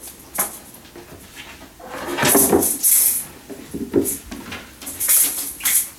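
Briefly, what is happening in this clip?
Norwegian Forest Cat kittens scrambling over a wooden shelf and a carpeted cat-tree perch: scattered light knocks and scrapes of paws and claws.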